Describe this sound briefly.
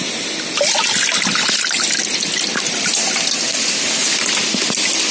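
Hands sloshing and groping through shallow muddy water.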